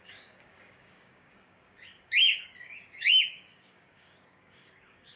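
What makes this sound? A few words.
budgerigar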